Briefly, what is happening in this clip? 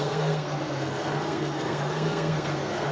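Forge blower running steadily, blowing air through the fire while the iron heats to welding heat.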